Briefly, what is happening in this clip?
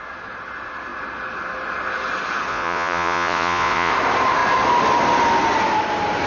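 DB class 218 diesel-hydraulic locomotive hauling double-deck coaches past.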